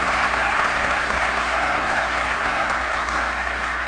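A congregation applauding steadily, beginning to die away near the end.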